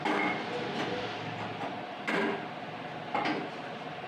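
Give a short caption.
Metal cookware knocking on a tabletop cooktop.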